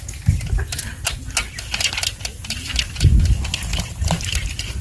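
Steel colander of drained half-boiled rice clinking against the steel pan beneath it: two sharp metal clinks a little over a second in and another about a second from the end, over a low rumble.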